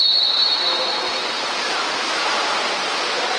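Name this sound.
whistle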